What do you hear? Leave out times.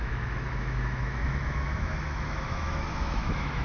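Road traffic rumbling past.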